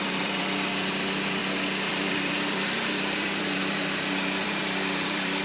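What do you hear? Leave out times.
Portable sawmill's engine running steadily.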